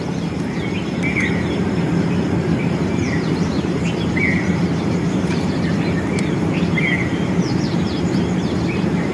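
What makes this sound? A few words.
background hum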